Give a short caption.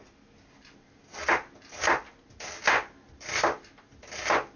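Kitchen knife chopping an onion on a wooden cutting board.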